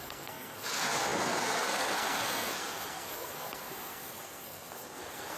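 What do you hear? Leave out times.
Surf breaking on a beach.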